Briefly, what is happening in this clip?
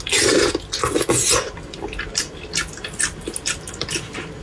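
Close-miked eating sounds of braised pork knuckle being torn apart by hand and chewed: many short mouth clicks.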